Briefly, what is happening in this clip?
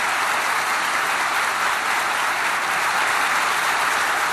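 Audience applauding steadily.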